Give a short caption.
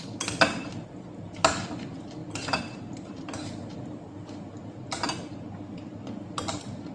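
Spoon and fingers clinking and tapping against plates and bowls while eating.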